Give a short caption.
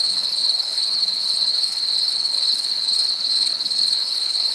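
Crickets chirping in a steady chorus at night, a fast even trill of high chirps.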